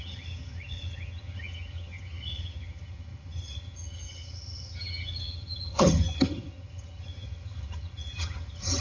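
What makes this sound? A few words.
longbow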